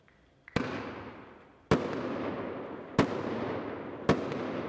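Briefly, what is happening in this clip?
A 98-shot, 20 mm calibre consumer firework cake (barrage) firing.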